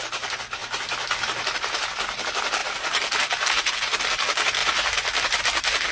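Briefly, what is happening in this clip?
Plastic wrapper being crinkled close to the microphone.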